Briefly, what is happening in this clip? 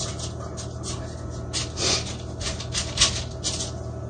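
Hands shaping pizza dough on parchment paper.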